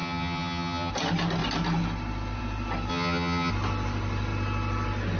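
JCB backhoe loader's diesel engine idling steadily, with two sharp knocks about a second in.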